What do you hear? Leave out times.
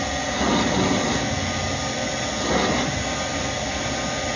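Shopmaster Mill Turn running as a CNC lathe, its spindle turning steadily while the cutter turns a part.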